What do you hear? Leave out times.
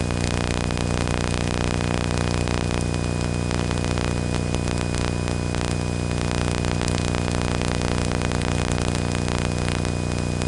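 Steady electrical hum with an even hiss and scattered faint clicks, unchanging throughout: the noise floor of an old transfer, with no game sound in it.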